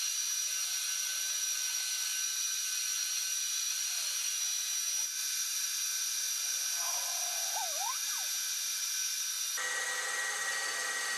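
Metal lathe cutting a metal bar: a steady high-pitched whine over a cutting hiss. The tone changes abruptly about halfway through and again near the end.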